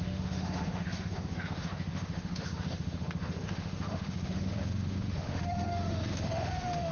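Motor scooter engines running slowly at low revs close by, a steady low hum, with crowd voices and calls over it that grow clearer near the end.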